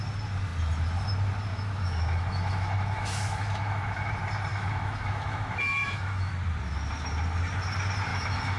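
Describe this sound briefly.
Heavy earthmoving machinery's diesel engine running steadily at work, its low note shifting now and then.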